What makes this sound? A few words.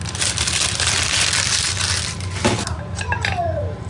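parchment paper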